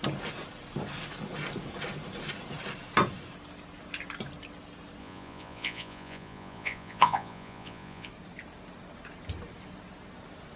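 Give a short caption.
A wooden spatula scrapes and stirs diced vegetables and curry powder in a stainless steel pan.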